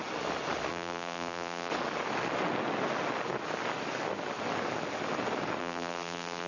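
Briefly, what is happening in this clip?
M690L drone in flight: a steady rush of propeller noise and wind.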